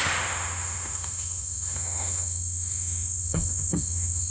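The echo of a .22 rifle shot dies away over a steady high chirring of insects. About three and a half seconds in come two sharp knocks, a little under half a second apart.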